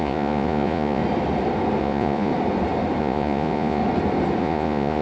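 Steady road noise of a car driving on a wet, slushy road, heard inside the cabin: an even rumble of tyres and engine with no breaks.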